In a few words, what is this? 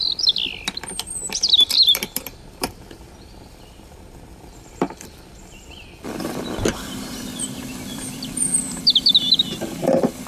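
bird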